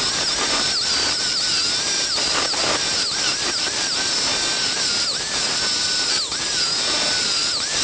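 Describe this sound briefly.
Angle grinder with a thin abrasive disc grinding into a steel weld bead, its whine wavering in pitch as it bears on the metal. It is grinding out the weld toe to remove undercut and open up slag inclusions for repair.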